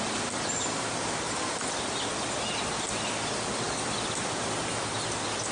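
Steady outdoor background noise with a few faint high bird chirps, and a faint sharp tick repeating about every second and a quarter.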